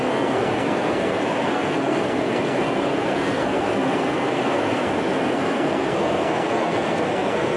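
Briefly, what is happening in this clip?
Steady jet engine and air noise inside a C-17 transport's cargo hold.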